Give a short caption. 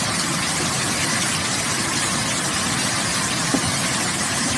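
Steady rushing noise of heavy rain and floodwater, with the low rumble of car engines as cars drive through the flooded street.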